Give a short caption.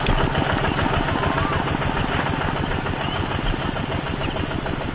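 Single-cylinder diesel engine of a two-wheel tractor chugging steadily as it pulls a loaded trailer, growing fainter as it moves away.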